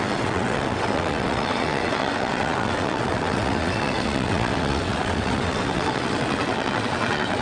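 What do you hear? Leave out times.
A freight locomotive's air horn sounds in several blasts.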